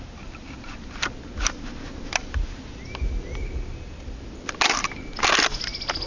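Close rustling and crunching, loudest in two bursts about four and a half and five and a half seconds in, after a run of sharp clicks. Short rising bird chirps sound in the background.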